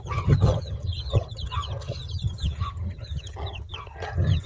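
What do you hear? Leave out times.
Day-old Jersey Giant and Leghorn chicks peeping continuously, many short high falling peeps overlapping from several birds. A few low thumps break in.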